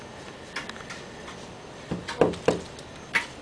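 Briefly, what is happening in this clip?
About ten sharp, irregular clicks and light knocks over a steady low hiss.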